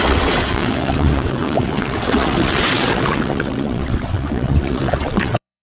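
Water splashing in the shallows as a hooked shark thrashes while being landed by hand, with wind buffeting the phone microphone. The sound cuts off suddenly near the end.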